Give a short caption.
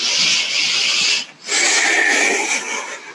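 A person breathing audibly close to the microphone.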